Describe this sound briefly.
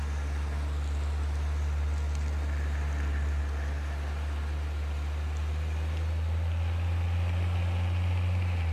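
Car engine running under way over road and wind noise.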